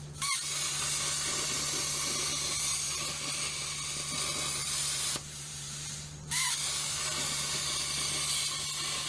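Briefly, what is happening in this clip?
Plasma cutter cutting narrow slits through 14-gauge sheet steel.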